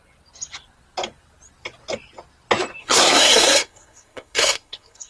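Small hardware being handled by hand: a string of light clicks and taps, then a loud, harsh rustling rattle about three seconds in lasting under a second, and a shorter one about a second later.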